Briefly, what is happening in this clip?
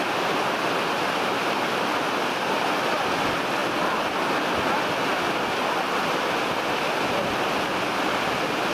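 Steady rush of whitewater rapids: river water pouring and churning over rocks.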